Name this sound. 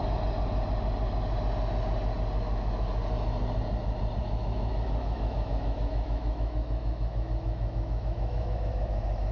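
diesel locomotive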